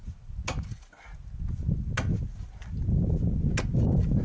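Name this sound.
pickaxe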